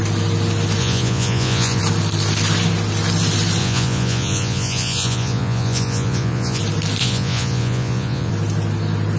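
Light crackling rustles of a cat's paws stepping over dry leaves and fallen petals, in scattered clusters from about a second in until about seven seconds in, over a steady low hum.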